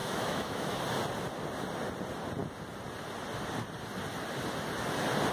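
Sea surf breaking on a sandy beach: a continuous rushing wash of waves that surges and eases.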